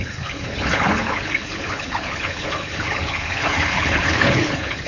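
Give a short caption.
Kitchen tap running into a stainless steel sink and into a pot of just-boiled eggs, getting louder as the pot is tipped and filled.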